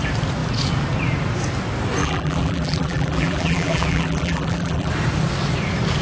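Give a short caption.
Outdoor ambience: small birds chirping in short, scattered calls over a steady low rumble.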